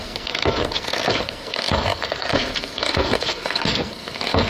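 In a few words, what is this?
footsteps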